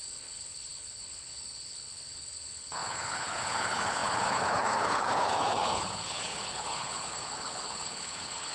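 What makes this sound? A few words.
tractor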